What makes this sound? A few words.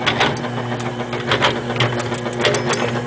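deli slicer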